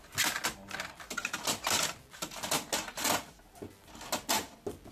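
Plastic clicks and knocks of the HP DeskJet 2720 printer's paper output tray extension being pushed in by hand. The clicks come as an irregular series, the loudest about four and a half seconds in.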